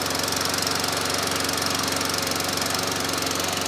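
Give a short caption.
Toro front-wheel-drive walk-behind mower's Tecumseh single-cylinder engine running steadily at a constant speed, on its test run after refurbishment.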